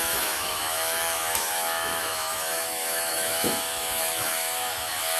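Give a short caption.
Wahl cordless pet clippers running steadily with an even buzz as they are worked underneath the tight, matted pelts of a long-haired cat's coat.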